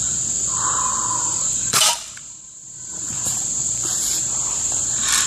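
A single sharp shot from a Daisy BB gun about two seconds in. A steady high buzz of insects runs underneath.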